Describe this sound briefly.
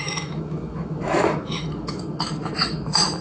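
A metal spoon scraping and clinking inside a ceramic bowl, scooping out the last of the coconut-milk sauce.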